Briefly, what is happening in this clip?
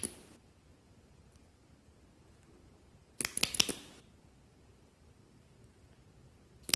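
A liquid glitter makeup tube and its wand applicator being worked.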